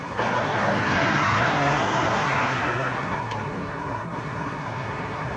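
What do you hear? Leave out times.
Road traffic going by.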